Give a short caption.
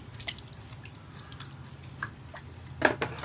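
Fish curry being stirred and swirled in an aluminium pot: scattered light clinks and wet scrapes of metal and thick gravy.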